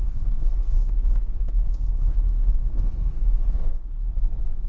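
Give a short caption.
Car driving along a rough, patched country road, with a steady low rumble of tyres and engine.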